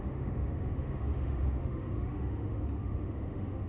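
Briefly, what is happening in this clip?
A 2021 DAF CF 480 6x2 truck driving at steady speed: an even low engine drone mixed with road noise, with no gear changes or other distinct events.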